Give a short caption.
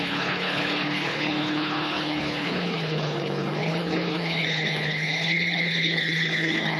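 Ford Falcon's engine held at high revs in a burnout, rear tires spinning on wet concrete.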